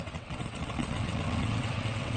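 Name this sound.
engine sound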